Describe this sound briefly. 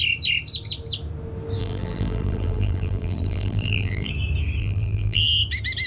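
Orange-headed thrush singing loudly: quick, varied phrases of whistles, trills and chirps with short pauses between them, over a steady low rumble.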